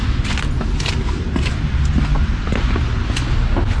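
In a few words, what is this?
footsteps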